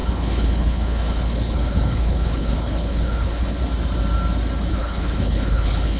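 Wind rumble on the microphone of a handheld camera. From about a second in, a faint high beep repeats about twice a second, in the manner of a distant reversing alarm. A rustling step in grass comes near the end.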